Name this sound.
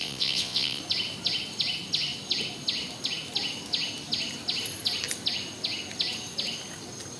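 animal chirps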